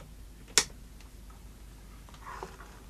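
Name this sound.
button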